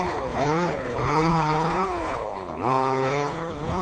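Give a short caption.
Redcat Rampage XB 1/5-scale RC buggy's two-stroke gas engine, fitted with its stock pipe, revving up and falling back over and over as it is driven.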